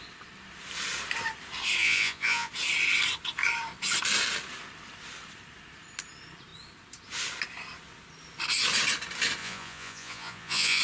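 Ferro rod struck with the sharp back of the saw blade on a Victorinox Hercules Swiss Army knife: a series of short rasping scrapes, unevenly spaced, each throwing sparks onto tinder.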